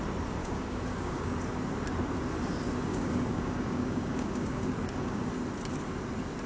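Steady road and engine noise of a car driving at highway speed, heard from inside the cabin, with a low steady hum under it.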